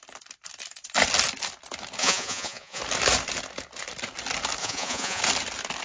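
Clear plastic bag crinkling and rustling as a shirt is worked out of it, louder from about a second in.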